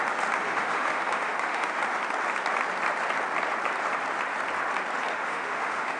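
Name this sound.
audience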